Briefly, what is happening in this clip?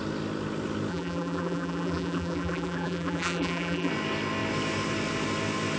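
Steady electric hum of an aquarium pump.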